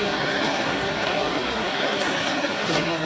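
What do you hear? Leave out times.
Poultry processing line running: the overhead shackle conveyor and its machinery make a steady mechanical din, with metal shackles clinking.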